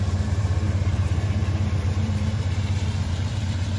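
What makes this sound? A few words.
locomotive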